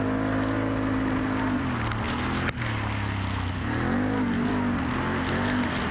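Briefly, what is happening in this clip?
Can-Am Outlander XT-P ATV's Rotax V-twin engine under way at speed, its pitch rising and falling again and again as the throttle is worked.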